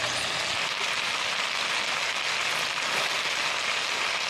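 Spotted-dove meat and vegetables sizzling in a pan, a steady even hiss as the stir-fry cooks.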